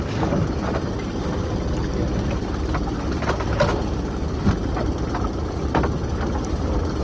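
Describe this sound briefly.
A lobster pot being hauled aboard a small open fishing boat, over a steady low running hum.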